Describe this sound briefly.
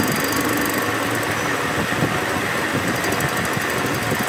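Metal lathe running with a cutting tool facing a spinning steel part: a steady machine hum and cutting noise.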